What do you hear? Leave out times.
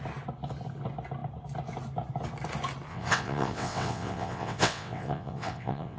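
A clear plastic clamshell pastry container being handled and opened, crinkling and crackling.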